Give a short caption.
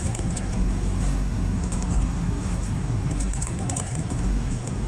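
Computer keyboard being typed on in irregular runs of keystroke clicks.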